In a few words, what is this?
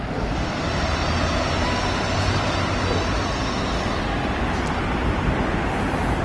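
traffic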